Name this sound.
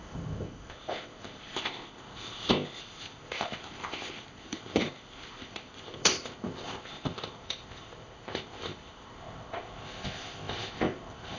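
handling noises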